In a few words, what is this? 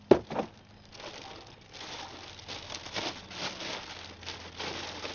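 plastic bag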